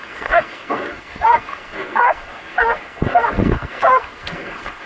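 Hunting dog on a long tracking lead giving a string of short, high yelping whines with wavering pitch, about one every half second to second. It is excited on the scent of a wild boar's trail. A low thud sounds about midway through.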